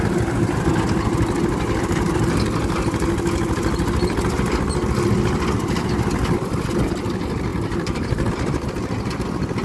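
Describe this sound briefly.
A 1953 John Deere 40 tractor's two-cylinder engine running steadily under load while it drives a rotary cutter (bush hog) through tall grass, the cutter's blades turning and chopping the grass, with a few sharp ticks along the way.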